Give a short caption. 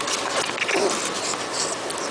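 A piglet sucking and mouthing a finger.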